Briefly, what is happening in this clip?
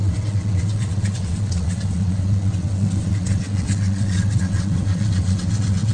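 Manual toothbrush scrubbing teeth: soft, irregular rubbing strokes over a steady low hum.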